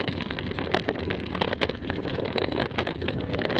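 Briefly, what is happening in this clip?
Off-road bicycle rolling downhill on a dirt woodland trail: tyre noise with the bike rattling over bumps and wind buffeting the camera microphone.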